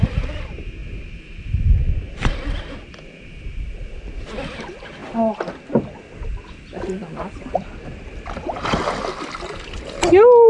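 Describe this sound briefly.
Water splashing and scattered knocks around a small aluminium boat as a fish is landed in a net.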